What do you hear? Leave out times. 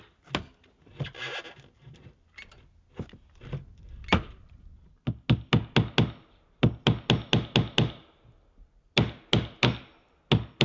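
A hammer knocking against the cabin's wooden wall.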